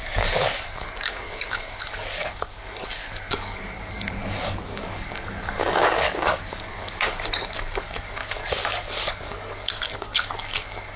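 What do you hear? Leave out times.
Close-miked eating of curried snails by hand: sucking the meat from the shells and chewing.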